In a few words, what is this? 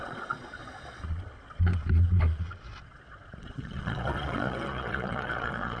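scuba bubbles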